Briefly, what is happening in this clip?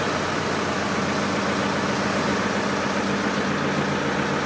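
Tractor engine running steadily, heard from the driver's seat.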